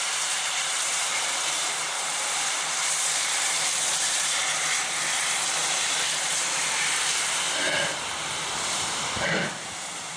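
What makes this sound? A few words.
steam locomotive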